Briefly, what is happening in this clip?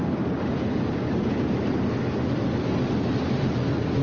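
John Deere self-propelled swather running steadily while cutting milo, heard from inside the cab: a steady engine drone.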